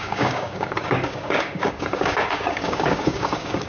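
Plastic wrapping and brown paper crinkling and rustling, with irregular light knocks, as items are pushed into a cardboard box.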